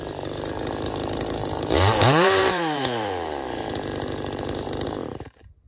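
Radley 52cc two-stroke chainsaw with its muffler opened up and the catalytic converter removed, idling, revved once to high speed about two seconds in and dropped back to idle, then cutting off about five and a half seconds in.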